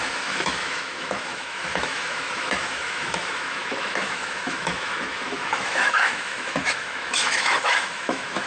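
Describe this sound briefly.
Cubed carrots and potatoes sizzling in a stainless steel pot.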